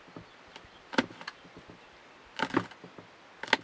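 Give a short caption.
Knife chopping tomato and green pepper on a wooden cutting board.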